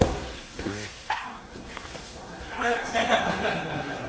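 A heavy thud of bodies landing on the training mats just after the start as the two grapplers go to the ground, followed a second later by a short rising squeal and then onlookers' voices.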